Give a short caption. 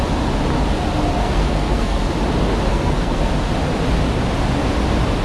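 Steady road-traffic rumble from the flyover overhead: an even, loud noise with no breaks.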